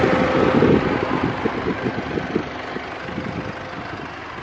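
A car's engine and tyres at low speed, an uneven rumble that grows quieter toward the end.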